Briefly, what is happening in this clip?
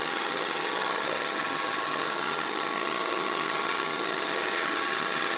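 Paint spray gun hissing as a light coat of paint goes onto car bodywork, over a steady machine hum.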